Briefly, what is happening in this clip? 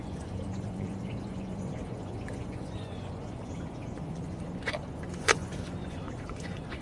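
White-tailed buck chewing a mouthful of apple.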